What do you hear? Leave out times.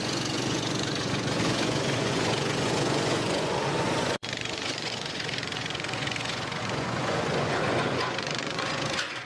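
Go-kart engines running on the track, a steady drone whose pitch shifts up and down as the karts speed up and slow down.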